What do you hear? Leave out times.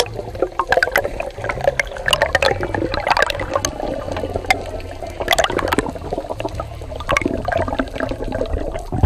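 Underwater sound picked up by a camera as a diver swims: water rushing and gurgling past the housing, with many sharp crackling clicks throughout.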